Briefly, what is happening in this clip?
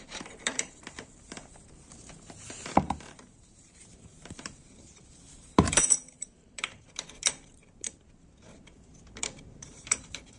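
Hand tools clinking and knocking on metal as a new drain bolt with a copper washer is fitted into a motorcycle's oil pan.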